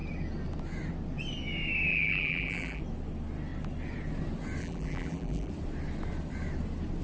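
A bird calling: one loud, harsh call falling in pitch, lasting about a second and a half, then a run of short, quieter calls. Steady low background noise runs underneath.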